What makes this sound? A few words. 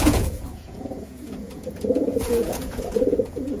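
pigeon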